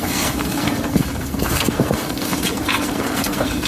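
A few sharp knocks and clicks of the jib's hardware as the sail is worked up the forestay by hand, over the steady low hum of the boat's outboard motor.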